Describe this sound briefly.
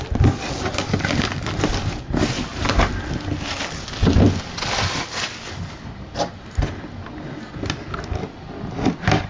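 Shrink-wrap plastic being cut and pulled off a cardboard box, with crinkling, tearing and irregular clicks and scrapes as the box is handled.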